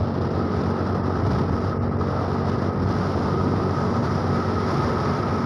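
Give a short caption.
Honda automatic scooter cruising at steady speed: a constant rush of wind and road noise with the engine humming steadily underneath.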